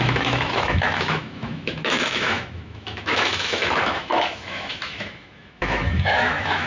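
Cardboard dominoes toppling one after another on a tiled floor: a rapid clatter of light taps that comes in several runs with short pauses between.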